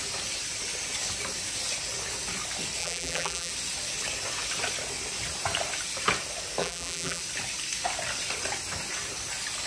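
Kitchen tap running into a large stainless-steel pot of raw beef chunks, with splashing and sloshing as hands wash and turn the meat in the water.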